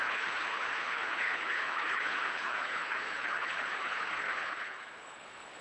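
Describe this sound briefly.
A large flock of ducks quacking together in a dense, overlapping chorus.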